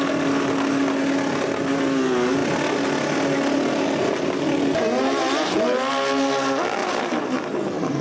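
Drag-racing sport motorcycle's engine held at high revs during a burnout, a steady high engine note that drops off about two and a half seconds in. From about five seconds in the engine revs up and down in rising sweeps as the bike pulls away.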